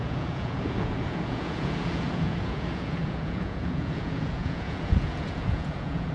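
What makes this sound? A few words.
ocean surf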